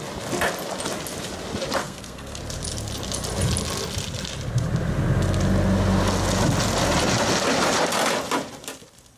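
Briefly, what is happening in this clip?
Crushed stone pouring and rattling out of the raised tipper bed of a Mitsubishi Canter dump truck onto a dirt road, with many sharp clicks of falling stones and the truck's engine running underneath.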